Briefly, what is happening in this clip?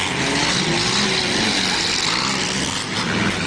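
Several four-cylinder demolition derby cars' engines revving up and down over and over, over steady crowd noise, with a few sharp knocks.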